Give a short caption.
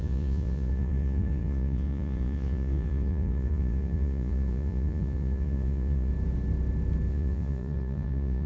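Cabin sound inside a moving Class 172 Turbostar diesel multiple unit: a steady low rumble of the underfloor diesel engine and running gear, with a constant hum of several steady tones over it.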